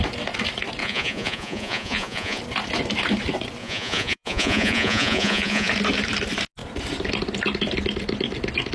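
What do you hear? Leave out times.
Wet sponge squelching and swishing through thick foamy cleaner in a toilet bowl, the foam crackling and popping, broken by a few brief gaps.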